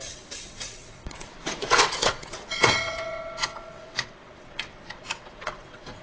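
Metal clanks and knocks of a stainless steel mixing bowl and wire whisk being handled and fitted onto a stand mixer. One clank about three seconds in leaves the bowl ringing briefly.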